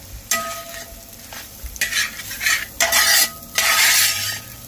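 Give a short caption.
Spatula stirring and scraping beef fry in a pan over a light sizzle, as the meat is fried dry at its final stage.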